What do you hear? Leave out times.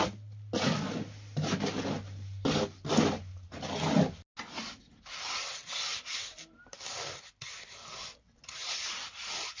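Steel hand trowel scraping and rubbing over wet cement in repeated uneven strokes as the surface is smoothed.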